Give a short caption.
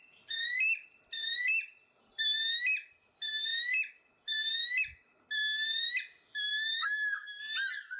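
Three animal calls in turn.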